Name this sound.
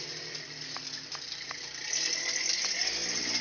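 truck engine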